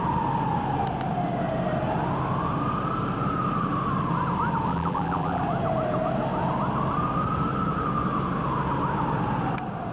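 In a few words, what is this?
siren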